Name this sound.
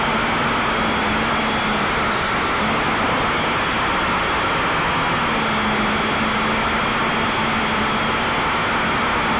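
quadcopter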